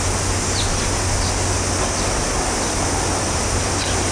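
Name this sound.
insects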